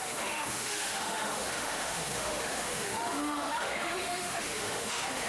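Indistinct talking and chatter over a steady, noisy background din.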